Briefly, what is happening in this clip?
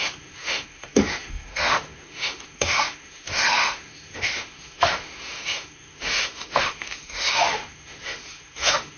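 Wooden spatula stirring dry, still-unmelted white sugar around a nonstick frying pan.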